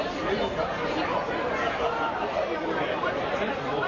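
Spectators chattering: many overlapping voices talking at once, steady throughout, with no single voice standing out.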